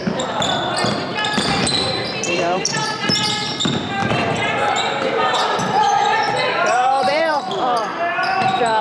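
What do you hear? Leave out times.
Basketball game sounds in a school gym: a ball bouncing on the hardwood floor, sneakers squeaking as players run, and overlapping shouts from players, coaches and spectators, all echoing in the hall.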